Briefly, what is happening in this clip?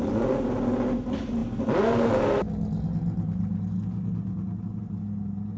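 Race car engines running.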